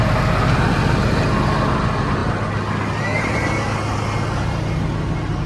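John Deere tractor's diesel engine running steadily at idle with its hydraulics switched on.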